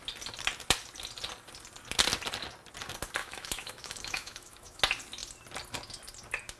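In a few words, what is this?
frying oil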